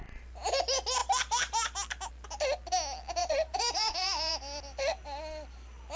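High-pitched laughter: a quick run of short laughing bursts about half a second in, then longer, gliding laughs and a drawn-out falling one near the end, over a steady low hum.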